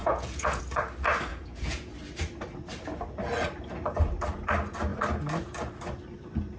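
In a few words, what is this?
knife chopping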